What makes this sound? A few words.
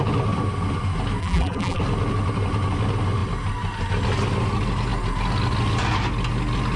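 car engine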